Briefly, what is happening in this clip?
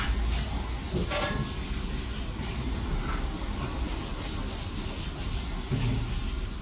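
Water running steadily from a tap, with a few faint clinks over it.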